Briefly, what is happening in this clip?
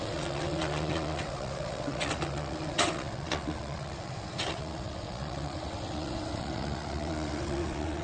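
Heavy diesel engine of an excavator or dump truck running steadily.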